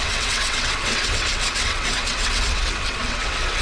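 Grey coloured pencil scribbling on paper in quick, steady back-and-forth shading strokes, a scratchy rubbing sound.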